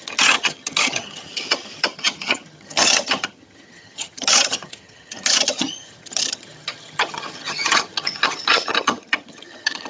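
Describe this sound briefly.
Socket wrench ratchet clicking in short, irregular bursts as bolts are done up on the anti-dive packer under the front sway bar mounting.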